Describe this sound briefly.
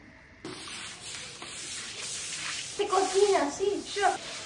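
Water swishing and splashing on a wet tiled floor as it is scrubbed and squeegeed, with a hose running and a few brief voices.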